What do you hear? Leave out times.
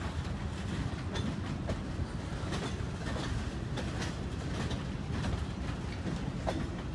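Freight train boxcars rolling past.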